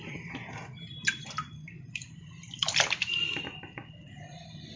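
Water splashing and sloshing in a shallow fish-breeding tank, in irregular small splashes with a louder burst of splashing about two and a half seconds in.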